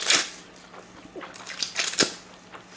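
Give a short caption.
Close-miked slurping of thin somen noodles.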